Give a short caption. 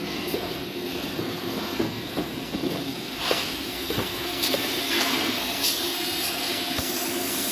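Steady mechanical hum of building-site machinery, with scattered knocks and clatter throughout and faint voices.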